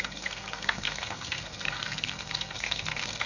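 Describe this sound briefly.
Hot oil sizzling and crackling steadily around chicken skewers wrapped in shredded samosa-sheet pastry as they finish frying.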